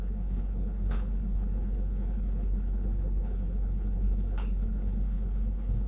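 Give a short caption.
Steady low rumble and hum of a lampworking bench with the torch burning, unchanging throughout.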